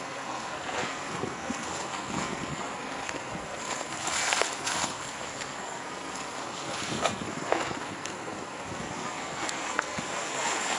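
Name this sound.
wind and waves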